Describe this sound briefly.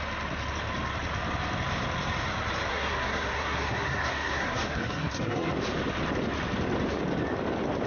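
Caterpillar C15 six-cylinder diesel engine of a 2007 Freightliner grain truck running as the truck drives slowly across a grass field.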